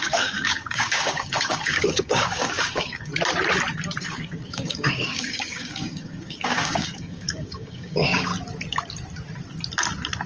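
Shallow stream water splashing as someone wades through it, with a few sharp irregular splashes over a soft trickle of running water.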